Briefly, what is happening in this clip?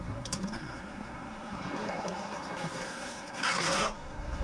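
Road traffic going by.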